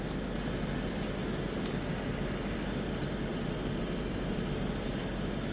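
Steady low background hum of a small room, with a few faint soft ticks from trading cards being handled and laid down on a playmat.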